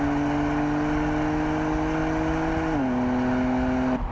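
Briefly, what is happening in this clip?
BMW M3 twin-turbo straight-six under hard acceleration, its note rising.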